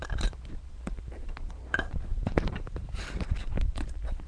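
Irregular crinkling, rustling and sharp clicks of a camera lens and its packaging being handled, with a louder click near the end.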